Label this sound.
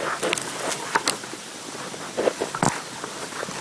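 coyote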